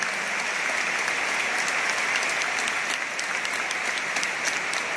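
A large stadium crowd applauding steadily, a dense wash of clapping with many sharp single claps standing out.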